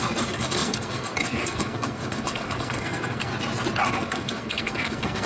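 Close-up mouth sounds of chewing sheep-head meat: irregular wet clicks and lip smacks. Around four seconds in, the gloved hands tear a piece of meat apart.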